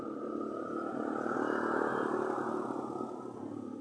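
A vehicle passing along the street: a faint rush of engine and road noise that swells to its loudest about halfway through, then fades away.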